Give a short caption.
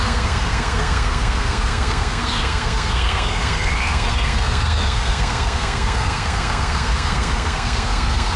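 Steady rain falling, with short high chirping calls now and then.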